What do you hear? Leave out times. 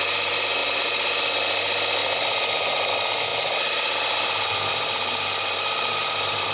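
Clanks and knocks of steel being handled and clamped in a vise.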